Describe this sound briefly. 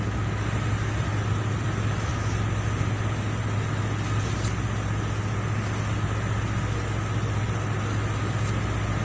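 Steady low drone of a ship's diesel engine running at a constant speed while the vessel is worked alongside a large ship.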